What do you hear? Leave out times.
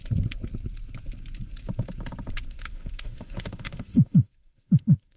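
Underwater sound of a swimmer moving through the water: a low rumble of water movement with many small clicks and crackles.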